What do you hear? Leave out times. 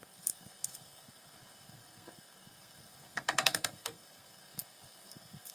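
Scattered clicks and taps of pots and utensils at a gas stove while frozen broccoli simmers in a pan. A short, fast clattering rattle.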